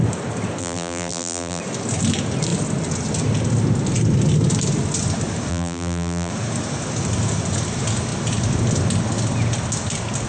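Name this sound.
thunder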